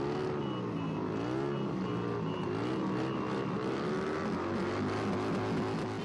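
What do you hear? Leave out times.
Several cruiser motorcycles riding slowly past one after another, their engines overlapping and rising and falling in pitch as they rev and pass.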